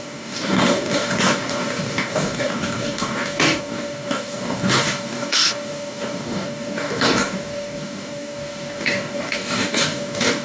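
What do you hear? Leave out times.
Wooden pieces of a ROKR LK701 mechanical-gears locomotive puzzle kit tapping and clicking as they are handled and fitted together.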